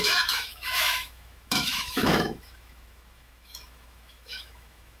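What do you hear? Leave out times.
Metal wire skimmer scooping boiled mushrooms out of a pot of boiling water: clinks and scrapes of metal against the pot.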